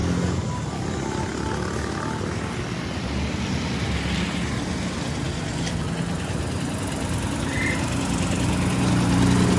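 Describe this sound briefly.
Street traffic: vehicle engines running in a slow-moving line.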